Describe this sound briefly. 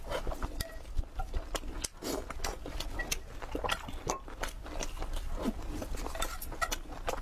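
Close-miked wet chewing and smacking of braised pork.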